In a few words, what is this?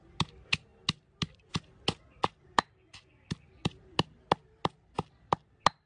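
mortar and pestle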